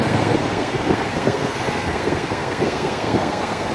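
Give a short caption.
Wind buffeting the microphone over the wash of breaking surf.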